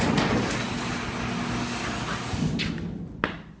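Genie Intellicode garage door opener running the door after a remote press, a steady mechanical rumble with a low hum, stopping with a click about three and a half seconds in.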